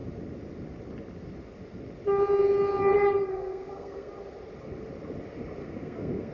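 Horn of a 060-EA (LE5100) electric locomotive hauling a freight train: one blast of about a second on a single steady note, about two seconds in, trailing off in an echo. Under it, the low rumble of the approaching train.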